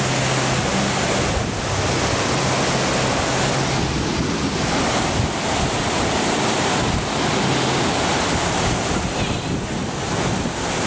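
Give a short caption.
Water of a tiered cascade fountain pouring over its stepped basins in broad sheets, with jets splashing back down: a loud, steady rush and hiss.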